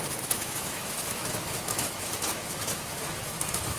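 Steady rain falling, a soft even hiss with scattered drops tapping on nearby surfaces.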